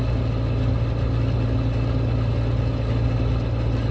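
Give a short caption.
Farm tractor engine running at a steady road speed with its exhaust stack right beside the microphone: a loud, constant low drone that keeps the same pace throughout.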